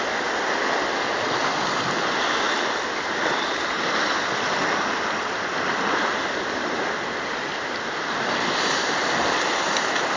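Sea surf: small waves washing at the water's edge, a steady, even rush.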